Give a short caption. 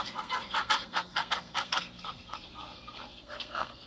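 A run of different bird sounds one after another.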